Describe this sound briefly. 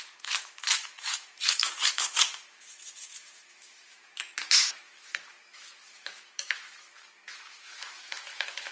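Wooden chopsticks stirring a vegetable, glass-noodle and egg mixture in a glass bowl, clicking quickly against the glass.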